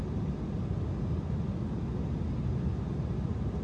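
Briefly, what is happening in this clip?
Steady cabin noise inside an Embraer ERJ-175 jet in flight: an even, bass-heavy rush of airflow and engine noise that stays unchanged throughout.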